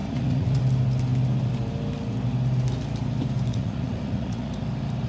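African grey parrot bathing in its water cup, flapping and shaking its wings, with scattered small splashes and feather flutters. A steady low hum runs underneath and is the loudest sound.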